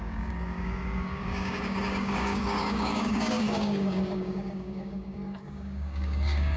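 Drag-racing cars passing at full throttle, loudest about three to four seconds in and then fading away. A steady low drone comes in near the end.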